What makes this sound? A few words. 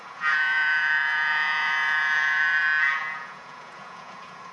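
model train horn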